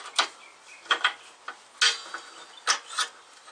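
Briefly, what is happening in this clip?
Irregular metal clinks and clanks as a steel control arm is handled and set in a bench vise and the vise handle is worked, setting up to press in a control arm bushing.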